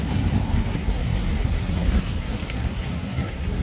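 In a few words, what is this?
machinery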